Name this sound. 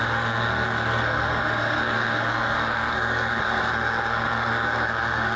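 paramotor engine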